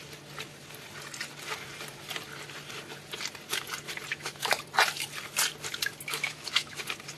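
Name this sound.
cheese curd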